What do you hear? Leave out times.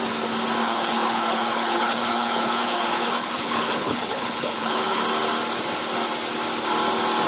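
Go-kart engine running steadily under way, heard from on board the kart.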